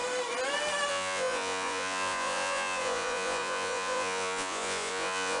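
Small engine of a brush cutter running at high speed while cutting weeds, steady, its pitch rising about half a second in and dipping briefly near the end.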